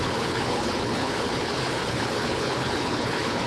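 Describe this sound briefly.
Ceiling fan running at full speed on its smart regulator, a steady whoosh of moving air.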